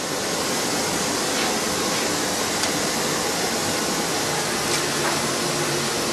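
Steady background noise of the factory floor: a broad hiss with a faint low hum and a few faint clicks. It fades out near the end.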